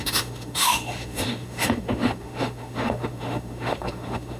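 Crisp crunch of a bite into a slice of raw apple about a second in, followed by chewing with irregular crunching.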